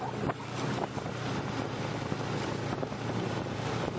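Snowmobile engine running steadily at speed, a continuous drone, with wind buffeting the microphone as the sled travels along the trail.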